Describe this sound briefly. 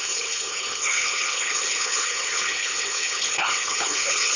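Oil sizzling steadily in an aluminium pressure cooker as whole spices and tomato sauce fry, stirred with a steel spoon and spatula.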